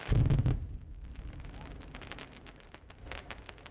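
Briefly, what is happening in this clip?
Aerial fireworks bursting.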